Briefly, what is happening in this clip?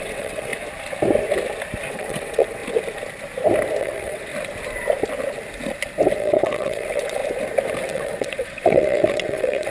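Muffled underwater sound picked up by a camera in a waterproof housing.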